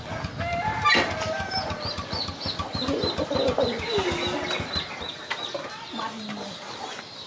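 Chickens clucking and calling in a farmyard, with a run of short high-pitched notes in the middle.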